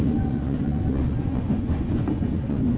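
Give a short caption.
Passenger train coach running along the track, heard from an open doorway alongside the coach: a steady rumble of wheels on rail with faint clicks at the rail joints.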